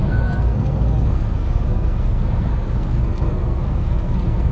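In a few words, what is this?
boat engine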